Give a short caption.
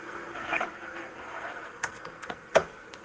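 Small metal parts being handled: a scattered run of light clicks and taps as a set screw and drill bit are fitted into a hole saw arbor.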